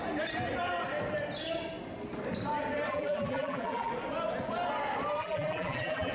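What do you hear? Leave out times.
Live high school basketball play in a gym: a ball bouncing on the hardwood court and sneakers on the floor, under a steady mix of spectators' and players' voices that echo in the large hall.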